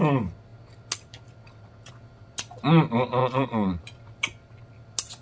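Close-miked eating sounds while chewing soft pig feet: sharp wet lip smacks and mouth clicks, with two hummed "mmm" moans of enjoyment, one at the start and a longer one about two and a half seconds in.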